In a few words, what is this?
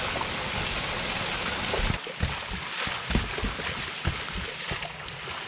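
ram pump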